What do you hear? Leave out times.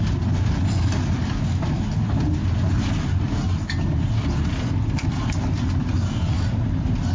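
EL2 electric locomotive running along the track, heard from its cab: a steady, loud low rumble.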